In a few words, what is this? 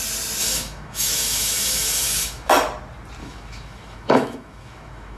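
car engine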